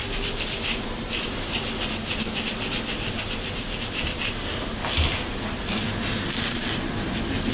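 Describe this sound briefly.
A plastic fine-tooth comb scratching through short, tightly coiled hair against a dry, flaking scalp, in quick repeated scraping strokes.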